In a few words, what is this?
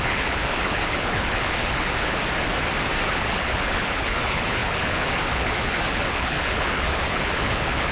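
noise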